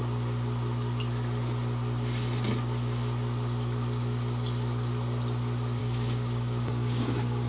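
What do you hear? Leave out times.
A steady low hum runs throughout. Over it come a few soft water splashes and small gravel clicks as a hand pushes plant stems into aquarium gravel under water.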